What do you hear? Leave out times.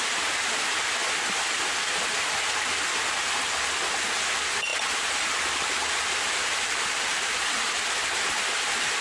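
Metal slotted skimmer clinking and scraping against a pan of frying potatoes and beef: scattered sharp clinks.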